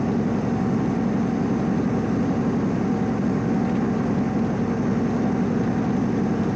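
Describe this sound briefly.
Cabin sound of a 2010 MCI D4500CL coach cruising at highway speed: the rear-mounted Cummins ISM diesel engine drones steadily under load, mixed with tyre and road noise from the wet pavement.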